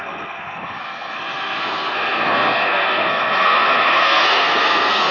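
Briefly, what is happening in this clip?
Boeing 787 Dreamliner's twin turbofan jet engines on landing approach, passing low overhead with gear down.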